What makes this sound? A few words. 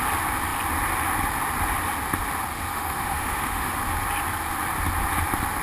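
wind noise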